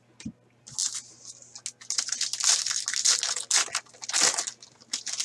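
Foil hockey-card pack wrapper being torn open and crinkled by hand: a run of crackling tears, the loudest about three and a half and four and a half seconds in. A soft thump comes just before, about half a second in.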